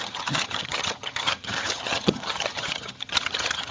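Clear plastic bags holding AN hose fittings crinkling as they are handled and picked through, a steady crackle with a few light knocks.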